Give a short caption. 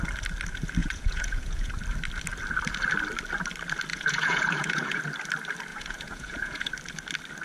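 Underwater sea ambience: a dense crackle of sharp clicks over a steady hum.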